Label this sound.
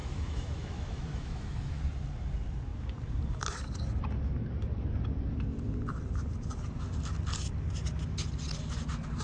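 car engine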